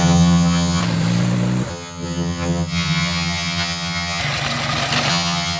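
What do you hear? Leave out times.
Engine of a homemade LPG-fuelled Sanedo mini tractor running under a load of sacks as it drives by on a dirt track, its steady note swelling as it comes close.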